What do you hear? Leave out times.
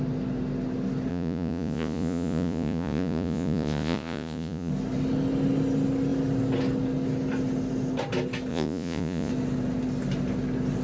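JCB backhoe loader's diesel engine running steadily, heard from inside the cab.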